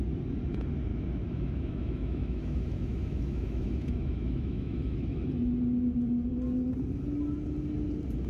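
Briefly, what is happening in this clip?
Cabin noise of an Airbus A320-family jet airliner on descent: a steady low rumble of airflow and engines.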